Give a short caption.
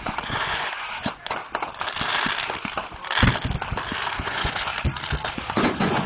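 Fireworks display: a continuous dense crackling of glitter shells, broken by many sharp bangs.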